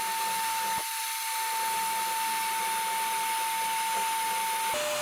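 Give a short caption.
HTM1325 CNC router spindle carving a 3D relief into an MDF panel: a steady whine over the hiss of the cutting bit.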